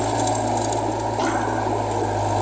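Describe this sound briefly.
Caterpillar tracked excavator's diesel engine running steadily with a low hum while it digs and loads soil, with a few faint knocks.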